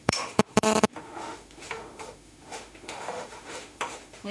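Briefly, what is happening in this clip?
A metal spoon stirring and scraping a tempering of dals and peanuts frying in oil in a metal kadai.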